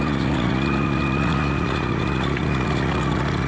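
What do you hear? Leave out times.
Old Honda Astrea Grand motorcycle's small single-cylinder four-stroke engine running steadily under load, climbing a rocky stone track.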